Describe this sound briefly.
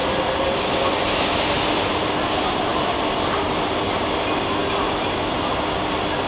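Steady hum and hiss of a railway station platform, the constant running noise of a waiting train and station equipment, with a few faint steady tones and no distinct events.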